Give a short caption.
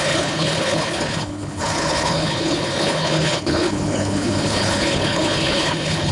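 A wood lathe running while a gouge cuts the spinning apple-wood blank.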